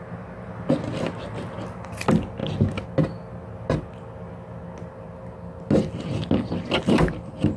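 Handling noise of pliers and hands working a frog carcass on a tabletop while pulling its skin off: irregular sharp knocks and scrapes in two clusters, one starting about a second in and a busier one near the end.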